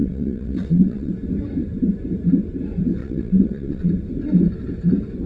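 Fetal heart monitor playing the baby's heartbeat during labor: a low, even pulse at about two beats a second.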